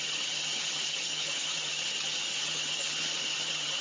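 Kitchen tap running steadily into a stainless steel sink.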